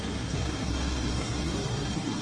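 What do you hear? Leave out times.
Industrial sewing machine's motor humming steadily at rest, not stitching.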